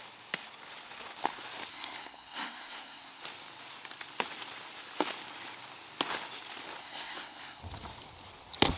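Leafy greens picked by hand: sharp snaps of stems breaking off about once a second over a light rustle of leaves, with a couple of louder snaps near the end.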